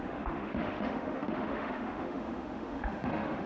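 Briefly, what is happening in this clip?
Aerial fireworks shells going off: about seven sharp bangs at uneven intervals over a continuous noisy background.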